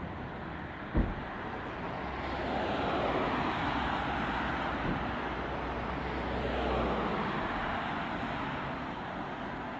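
Cars passing on a road beside the railway line, with a swell of tyre and engine noise twice as they go by. There is one sharp low thump about a second in.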